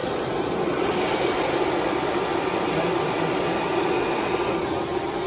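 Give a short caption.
Steady whooshing hum of running machinery, growing louder and softer by turns.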